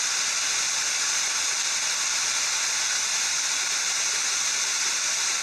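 Steady, even rushing of running creek water, cutting off suddenly just before the end.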